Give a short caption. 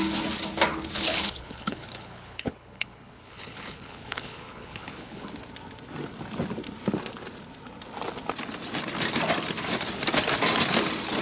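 Crackling and rustling as charcoal is got going in a mangal grill.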